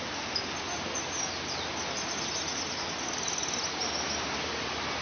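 Steady outdoor background noise, with a small bird singing high, quick falling chirps and a short buzzy trill in the first few seconds.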